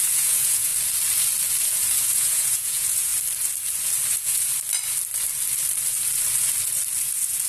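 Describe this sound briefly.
Lamb ribs sizzling in a Saladmaster electric skillet, a steady high frying hiss.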